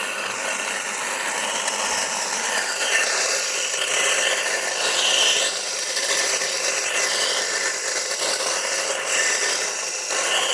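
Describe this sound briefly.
Homemade walk-behind furrow cutter running steadily on its single-phase electric motor as its working part digs through dry soil.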